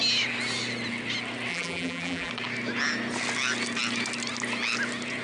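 A flock of gulls feeding on krill, calling over one another: many short, high cries overlapping, with a low steady hum underneath.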